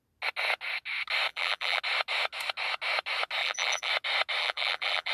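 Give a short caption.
A few faint clicks.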